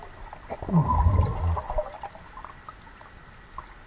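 Muffled underwater gurgling with a low, voice-like tone that drops in pitch, about a second in and lasting about a second, with faint clicks and bubbling around it.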